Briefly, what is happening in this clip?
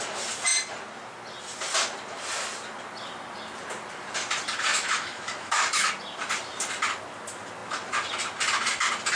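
Small metal parts clinking and rattling in irregular clusters of sharp clicks, as loose bolts and hardware are rummaged through in search of shorter bolts.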